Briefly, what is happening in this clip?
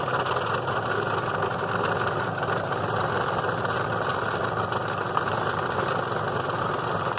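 Scroll saw running, its fresh number 7 non-reverse-tooth blade cutting steadily through a thick glued-up wood blank for a compound cut, a heavy cut that warms the blade.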